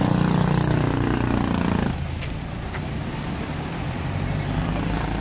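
Airliner's engines passing close by on its landing run, a loud pitched whine with a sliding tone that cuts off suddenly about two seconds in. A quieter, steady low rumble follows.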